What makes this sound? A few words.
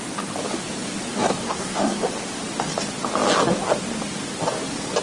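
balloon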